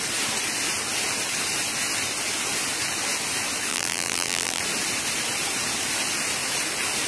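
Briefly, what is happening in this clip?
Waterfall pouring and crashing over rock: a steady, loud rush of falling water with strong hiss.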